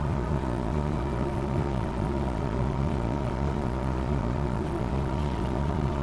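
Steady low hum with hiss and a faint high tone, unchanging throughout, with no distinct strokes or knocks.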